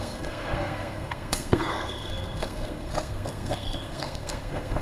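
Close-up hand-eating sounds: fingers handling boiled string beans and rice on a plate, a couple of sharp clicks, then biting as the food goes into the mouth, over a steady low hum. A short pitched tone with several overtones sounds about half a second in.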